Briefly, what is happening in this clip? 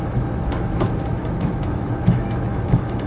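Trading cards being handled and shuffled in gloved hands.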